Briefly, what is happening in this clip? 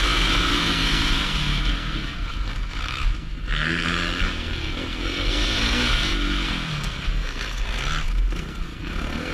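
Kawasaki KX450F four-stroke single-cylinder motocross bike ridden hard on a dirt track, heard from the rider's helmet. The engine revs rise and fall through the gears, with a few brief throttle cuts.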